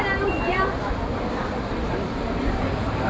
Sec., Minsheng Rd., Banqiao Dist., New Taipei City - Traditional markets